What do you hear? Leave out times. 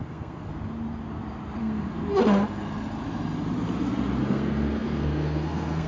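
A car passing close by at a junction, its engine hum and tyre noise rising and fading over road traffic.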